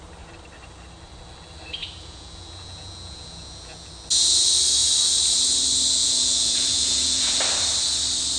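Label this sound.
insects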